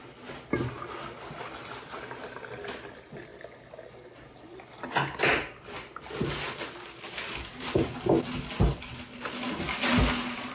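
Brewed black chai tea poured from one glass mason jar into another: a steady pour whose pitch rises as the jar fills. It is followed by sharp glass knocks and clinks about halfway through and again near the end, as the jars are handled and set on a wooden table.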